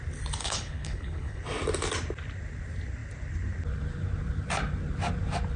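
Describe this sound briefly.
A kitchen knife cutting a cucumber lengthwise and halving a lemon on a wooden board.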